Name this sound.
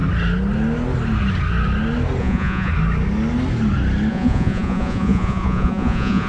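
drifting car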